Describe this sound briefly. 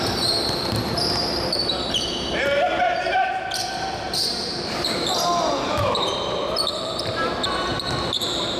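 Basketball dribbled on a hardwood gym floor, with sneakers giving short high squeaks as players cut and run, in the echo of a large indoor hall; players' voices call out now and then.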